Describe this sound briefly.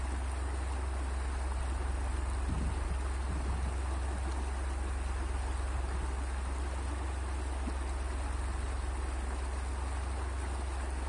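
River water rushing steadily over shallow rapids.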